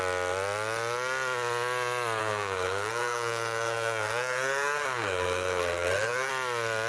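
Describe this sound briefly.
Old Homelite XL-12 two-stroke chainsaw running at high speed.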